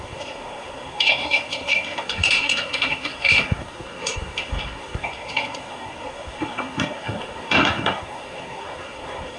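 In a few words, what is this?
clinking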